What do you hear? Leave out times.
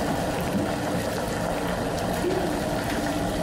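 Water in a saucepan on an electric hot plate coming to the boil: a faint, steady hiss and bubbling with a few soft pops.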